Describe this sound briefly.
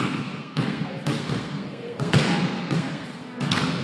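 A basketball bouncing on a hardwood gym floor: a run of irregularly spaced thuds, each with a hall echo.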